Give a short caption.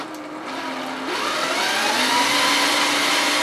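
Cordless drill backing a screw out of a wooden floor panel.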